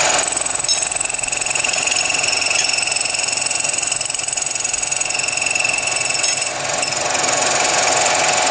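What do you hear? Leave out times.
Vertical milling machine switched on, its spindle running steadily.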